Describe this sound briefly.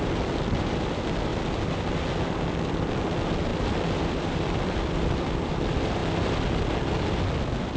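Wind rushing over the camera microphone at highway speed, with the steady drone of a 2007 Suzuki SV1000S's V-twin engine at a constant cruise underneath.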